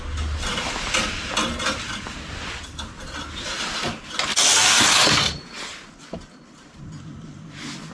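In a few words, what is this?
knitting machine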